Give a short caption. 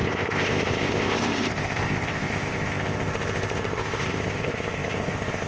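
Zubr 12 hp motor-tractor's single-cylinder diesel engine working hard under load, pulling a trailer of firewood through mud. The sound is a steady, knocking chug.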